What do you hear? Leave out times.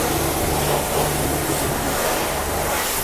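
High-pressure washer jet spraying water onto a car's front wheel and disc brake, a steady hiss of spray with a low hum underneath.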